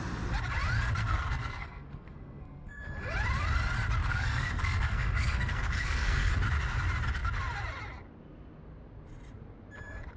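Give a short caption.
Remote-control toy car driving over brick paving.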